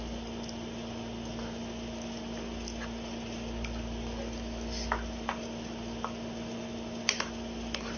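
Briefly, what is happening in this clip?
Wooden spatula stirring a thick, saucy chicken filling in a nonstick pan: wet squelching with scattered light knocks of the spatula against the pan, over a steady low hum.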